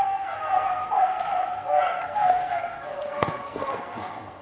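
A pack of beagles baying while running a rabbit: several drawn-out notes overlap one after another. There is a sharp click about three and a half seconds in.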